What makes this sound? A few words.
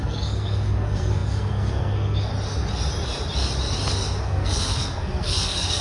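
bird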